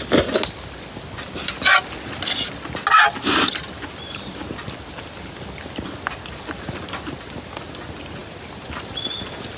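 Ramen noodles slurped from a small metal camping pot: a few short, loud slurps in the first four seconds. After that only faint scattered crackles from the small wood fire.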